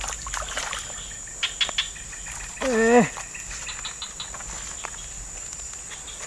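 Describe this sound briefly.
Steady high-pitched insect drone from the ditch-side vegetation, with scattered small clicks.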